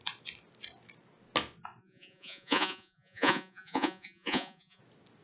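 Small plastic-bagged acrylic pendant kits being handled and counted on a table: about a dozen light, irregular clicks and crinkles.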